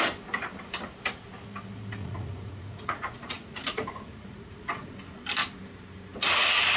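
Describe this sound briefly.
Light plastic clicks and taps of a model freight wagon's wheels and body being set onto model-railway track, scattered irregularly.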